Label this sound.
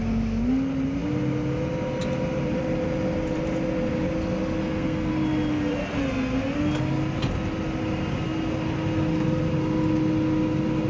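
tractor engine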